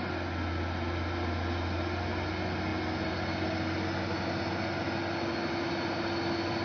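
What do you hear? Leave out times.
Hino 500 truck's diesel engine pulling hard and slowly up a steep hairpin at a steady engine speed, a constant low drone that grows gradually louder as the truck comes closer.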